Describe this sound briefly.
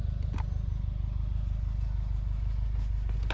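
2013 Subaru WRX's 2.5-litre turbocharged flat-four idling steadily, with a few sharp clicks and a thump late on, after which the idle dips briefly.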